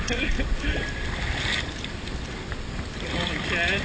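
Wind on the microphone and choppy water slapping against a fiberglass boat hull, with faint voices shortly after the start and near the end.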